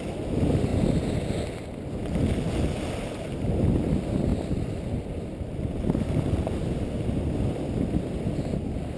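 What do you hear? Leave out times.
Wind rushing over the microphone of a skier carving down a groomed piste.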